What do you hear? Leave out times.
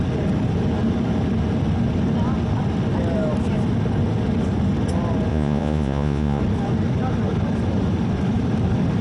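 Steady cabin rumble of an Embraer 175 taxiing on its twin turbofan engines, mostly a deep, dense noise.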